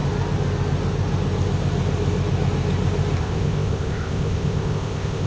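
Steady low drone of a ferry's diesel engines, a hum made of several even low pitches that holds at one level throughout. A few faint short chirps sound over it.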